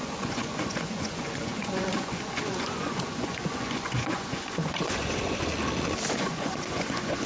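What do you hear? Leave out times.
Horse trotting on a dirt arena.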